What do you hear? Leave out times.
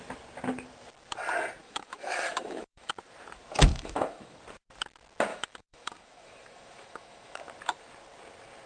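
Scattered rustles and short knocks over a faint steady hiss.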